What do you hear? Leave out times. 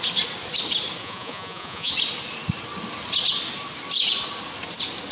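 Small birds chirping.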